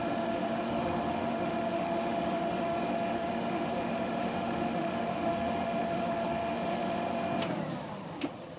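A sailing yacht's inboard diesel engine running steadily in reverse gear as the boat backs out of its berth. About seven and a half seconds in, the sound drops in level with a short fall in pitch, followed by a single click.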